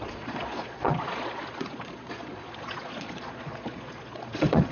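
Water splashing and lapping around a small boat, with two sharp impacts: one about a second in and a louder one near the end.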